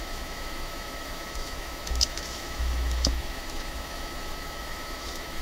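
Computer mouse clicking a few times, sparse single clicks that place the points of a lasso selection one by one, the two clearest in the middle. A faint steady high hum lies under them.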